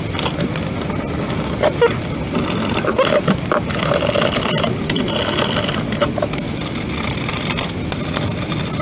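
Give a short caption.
Scattered light clicks and clinks of powder-coated metal brackets and bolts being handled and fitted together by hand.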